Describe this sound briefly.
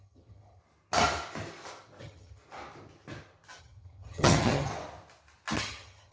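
A metal rod repeatedly smashing a cheap ceiling fan lying on a concrete floor.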